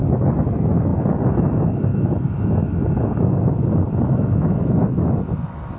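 Wind rushing over the microphone of a motorcycle riding at speed, with engine and road noise underneath; it eases briefly about five seconds in.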